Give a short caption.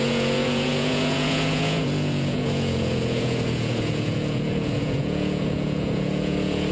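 Hobby stock race car engine heard from inside the car at racing speed.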